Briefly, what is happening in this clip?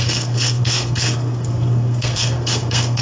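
Calamansi rind being grated over drinks.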